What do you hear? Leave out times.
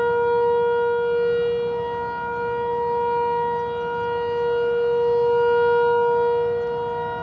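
Federal Signal 508-128 rotating electromechanical warning siren sounding its steady full-alert tone.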